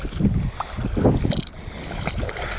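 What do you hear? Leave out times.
Wind gusting over the microphone in uneven swells, with small waves lapping at the shoreline.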